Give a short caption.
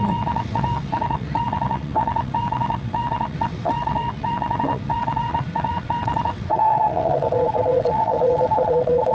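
Fast Morse code (CW) from an amateur radio transceiver: a tone near 1 kHz keyed rapidly in dots and dashes as the operator sends on a hand key.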